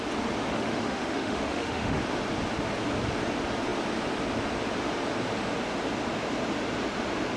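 Steady, even noise from a JR East E233-7000 series electric train standing at the platform, its air-conditioning and equipment fans running.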